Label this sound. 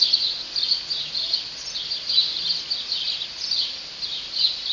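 birds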